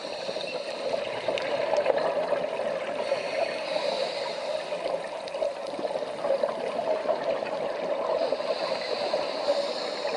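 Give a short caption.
Underwater ambient sound: a steady watery rush.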